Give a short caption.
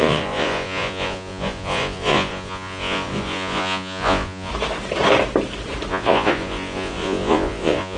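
Rustling and scattered short clicks of a 600-denier fabric tactical shoulder bag being handled as a hard drive is slid into it.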